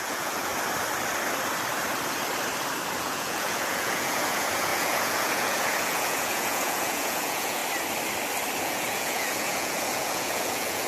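Water pouring over a ledge into churning white water: a steady rushing.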